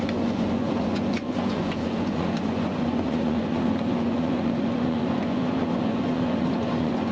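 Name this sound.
turn signal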